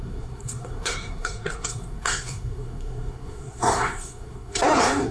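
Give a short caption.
Metal palette knife tapping and scraping on a wooden paint palette while mixing acrylic paint, a run of light clicks and ticks.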